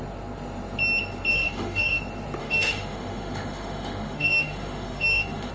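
Key-press beeps from a Smart DPU milk-collection data processor as its keypad is pressed: about six short, high beeps at uneven intervals, with a faint click of the keys.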